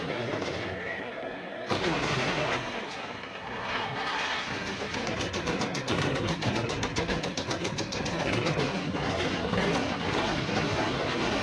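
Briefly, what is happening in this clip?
Naval gunboat guns firing rapidly and without let-up, shot after shot packed close together.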